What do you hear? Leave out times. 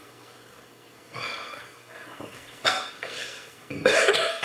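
A man and a woman coughing and laughing in short outbursts as the chili heat of the chip hits, the last two bursts the loudest.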